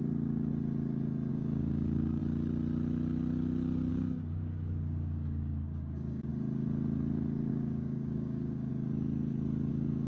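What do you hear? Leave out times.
Motorcycle engine running under load on a rough dirt road, its note rising and falling with the throttle.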